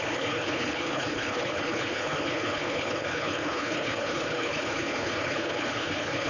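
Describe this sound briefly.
Intestines deep-frying in a wide pan of hot oil: a steady, even sizzle of bubbling oil.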